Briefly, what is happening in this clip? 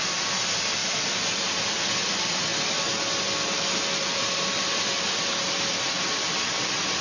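Combined grain cleaning machine running: a steady, loud rush of air from its blower and ducting, with a steady mid-pitched whine over it.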